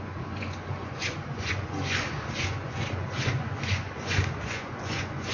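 A hand rubbing and squeezing damp rice and ragi flour in a steel bowl: soft, faint scraping strokes about two to three a second. The flour is being worked with coconut water into crumbs for puttu.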